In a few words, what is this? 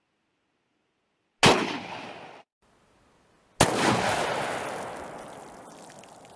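pistol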